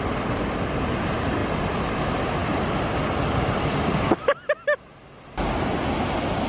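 Wind buffeting the microphone over breaking ocean surf: a loud, steady rush. A little past halfway it cuts out for about a second, and four short high calls are heard in the gap before the rush returns.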